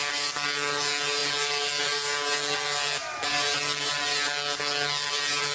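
Large Tesla coil throwing arcs: a loud, steady, harsh electric buzz with a hiss over it, briefly dipping a little past the middle.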